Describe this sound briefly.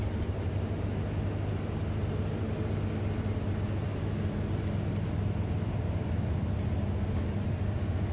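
Ashok Leyland school bus's engine running in a steady low drone while the bus drives along, with road noise, heard inside the cabin.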